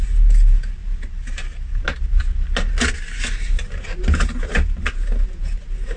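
A cardboard product box being handled and opened by hand: scattered small scrapes and clicks of the cardboard, with a dull bump about half a second in.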